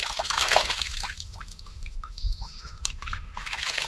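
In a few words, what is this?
rain, water splashing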